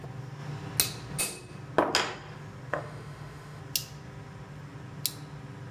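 Copper hammer tapping a knife blade clamped in a bench vise, about seven light, irregular metallic strikes with a short ring. The taps nudge the blade so it sits centred in the handle.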